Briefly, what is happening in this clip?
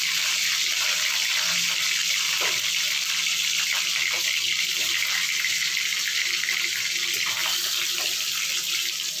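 Fish pieces deep-frying in hot mustard oil in a kadhai.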